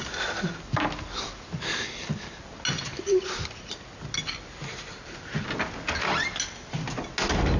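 Cutlery and china clinking and knocking at a dining table in scattered small clicks, with a heavier thump about seven seconds in.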